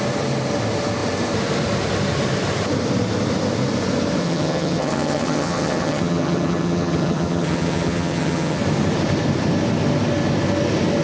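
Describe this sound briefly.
Automatic car wash machinery running: a steady loud din of motors and swishing cloth washer strips.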